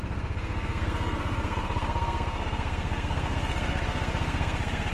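Predator 420 single-cylinder engine in a golf cart idling steadily through a small car muffler while still cold; the owner says it won't stay running. The sound cuts off suddenly near the end.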